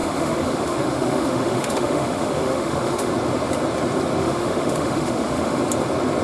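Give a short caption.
Steady whirring fan noise, with a few faint light clicks as a plastic spoon stirs glutinous rice in coconut milk and sugar in a pot.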